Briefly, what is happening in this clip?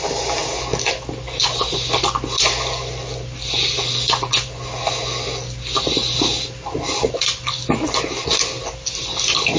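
Close-up chewing and biting on a bone-in chicken wing: wet mouth sounds with irregular smacks and crunches.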